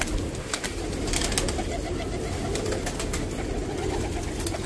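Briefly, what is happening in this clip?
A flock of domestic pigeons cooing steadily together in a loft.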